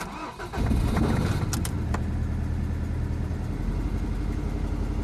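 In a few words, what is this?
car engine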